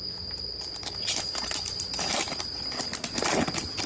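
Plastic wrapper of a football trading-card pack crinkling and tearing open in three main rustling bursts. A cricket's steady high trill carries on behind it.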